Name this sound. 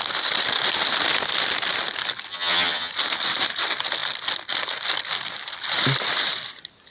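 dry leaves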